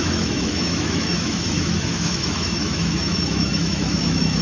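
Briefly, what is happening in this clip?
Steady low engine drone, with a thin steady high tone running over it.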